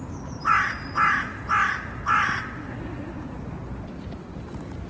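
A crow cawing four times in quick, even succession, each caw short and harsh.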